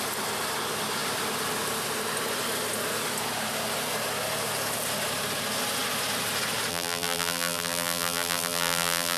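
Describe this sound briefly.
Claas Tucano 320 combine harvester working through standing wheat: a steady diesel engine drone under the dense rushing of the cutting and threshing machinery.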